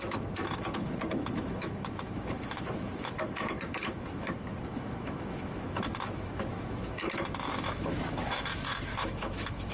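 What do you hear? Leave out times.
Pliers clinking and scraping on metal: irregular small metallic clicks and scrapes as they work at a brake hose's retaining clip on its steel bracket, with louder scraping spells now and then.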